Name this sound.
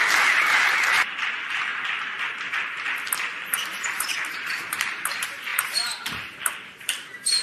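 table tennis ball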